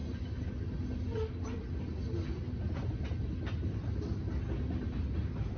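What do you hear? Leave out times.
Union Pacific manifest freight train's cars rolling past: a steady rumble of steel wheels on the rails, with irregular clacks as the wheels pass over the track.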